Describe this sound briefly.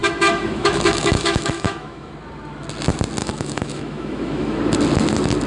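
Stick-welding arc crackling and popping as a rod burns on thin steel square tube.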